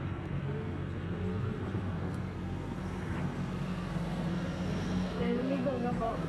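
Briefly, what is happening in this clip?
Engine and road noise heard from inside the cabin of a moving vehicle, a steady low drone.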